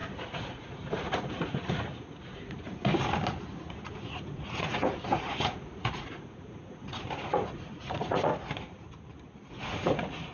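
A glossy magazine being handled on a tabletop: its pages are turned over in short, irregular rustles, a few seconds apart.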